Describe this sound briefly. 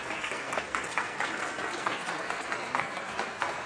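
Audience applauding.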